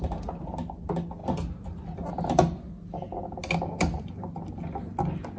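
Screwdriver tightening the brass terminal screws on a new rocker light switch, with irregular small metallic clicks and scrapes of the screw and the wires.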